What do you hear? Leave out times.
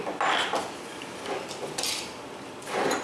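Small metal parts and hand tools being handled on a worktable: a handful of sharp clinks and short rattles.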